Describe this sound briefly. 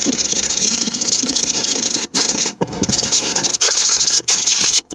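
Electric sanders running on bare wood: a motor's hum sags and rises in pitch as the sander is pressed into the surface, over a steady abrasive hiss. Later a higher steady motor whine falls away as a sander switches off, in short clips with abrupt breaks between them.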